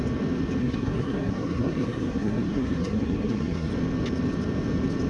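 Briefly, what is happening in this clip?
Steady, even machine drone with a few constant faint tones over it, holding level throughout with no separate tool strokes.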